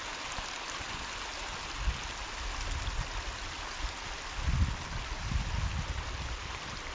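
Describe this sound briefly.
Steady rush of water, an even hiss that does not let up.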